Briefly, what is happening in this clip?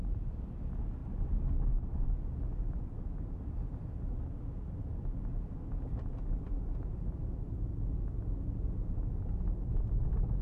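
2013 Mercedes-Benz GL 63 AMG's 5.5-litre twin-turbo V8 and tyres giving a steady low rumble as the SUV drives through town.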